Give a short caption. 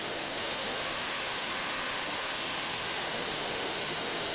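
Zlin 50 aerobatic plane's engine and propeller droning steadily, heard from the cockpit.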